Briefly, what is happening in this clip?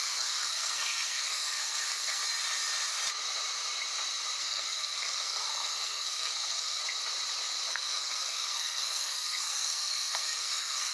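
Vertical band saw cutting lengthwise through a thick block of timber as it is pushed through the blade: a loud, steady, high hiss that keeps on without a break.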